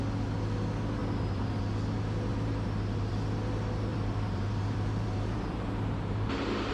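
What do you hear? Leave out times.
Tracked feller buncher's diesel engine running steadily with its hydraulics.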